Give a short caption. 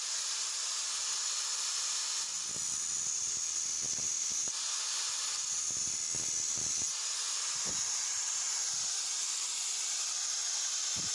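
Electric angle grinder running with a steady high whine.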